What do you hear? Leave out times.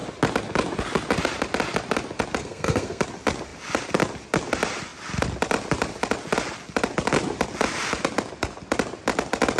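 Fireworks display.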